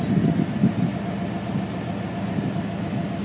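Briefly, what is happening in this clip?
Vehicle engine idling steadily, heard from inside the cab.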